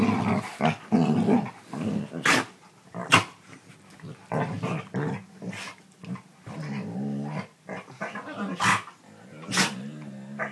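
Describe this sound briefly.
Two dogs, a German Shepherd and a chocolate Labrador, growling at each other in a play-fight. The growls come in repeated low bouts, with short sharp sounds scattered between them.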